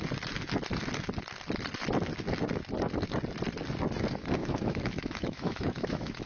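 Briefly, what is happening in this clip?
Strong, gusty wind buffeting the microphone in irregular surges.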